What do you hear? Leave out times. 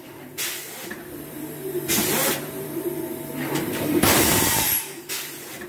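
Mazak Variaxis i-600 machining centre going through an automatic tool change: five short bursts of compressed-air hiss, the first and fourth the loudest, over the steady hum of the running machine.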